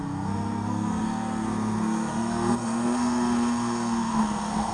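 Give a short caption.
Diesel engine of a modified AGCO DT200 pulling tractor revving hard on the starting line.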